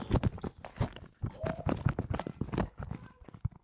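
Quick, irregular footsteps and thumps on a wooden floor, mixed with rubbing and knocking from a hand-held phone being carried at a run.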